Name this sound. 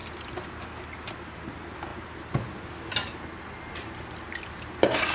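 cooking pot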